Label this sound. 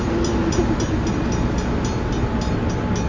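crossing bell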